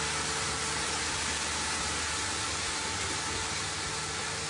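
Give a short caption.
Rice combine harvester running under load as it cuts and threshes, a steady mechanical din of engine and machinery with a hiss of crop and straw.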